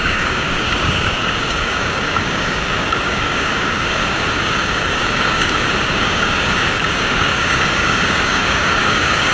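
Steady rush of a whitewater river rapid, growing slightly louder as the raft drifts toward it, with a few faint knocks.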